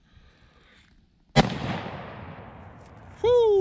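A single shot from a .308 Magnum Research Lone Eagle single-shot pistol about one and a half seconds in, its report echoing and dying away over nearly two seconds. Near the end a person's voice calls out, falling in pitch.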